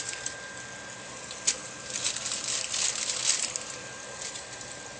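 Hot frying oil crackling and sizzling around batter-coated donut holes, in spells that are densest in the middle, with a couple of sharp clicks.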